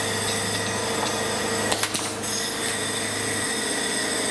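Pneumatic blind-rivet puller setting a pulled rivet: one sharp snap about two seconds in, followed by a brief hiss of air, over a steady hum.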